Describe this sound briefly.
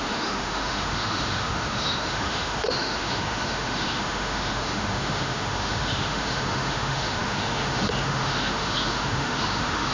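Small birds chirping over and over in short high calls against a steady outdoor background hiss.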